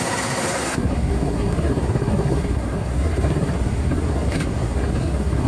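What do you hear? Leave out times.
Helicopter engine and rotor noise heard from inside the cabin, steady and loud, as it flies with a firefighting water bucket slung below.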